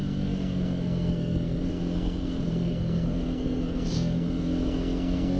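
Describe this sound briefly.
Suzuki Bandit 600 inline-four engine and exhaust under way. The engine note climbs and falls again and again as the rider accelerates and backs off through the gears, over a steady rush of wind.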